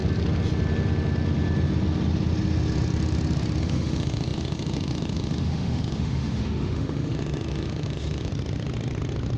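Engine of a WWII-era US Army tractor truck running at low speed as it drives past pulling a semitrailer, slowly fading, with the engines of other old military vehicles behind it.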